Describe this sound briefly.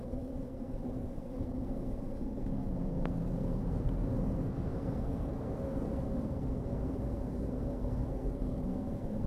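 DJI F450 quadcopter's four brushless motors and propellers whining steadily in flight, with lower tones that waver up and down as the motors change speed. Wind rush buffets the recorder mounted on the airframe.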